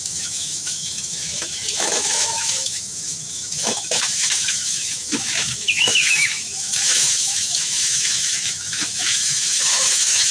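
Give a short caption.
Tall grass and weeds rustling and snapping as they are pulled up by hand, in repeated bouts.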